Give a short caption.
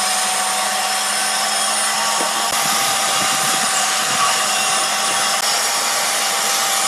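An electric power tool running steadily while working wood: a constant whine over a hiss.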